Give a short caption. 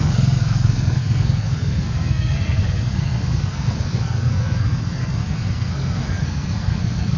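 Steady low rumble of motor traffic.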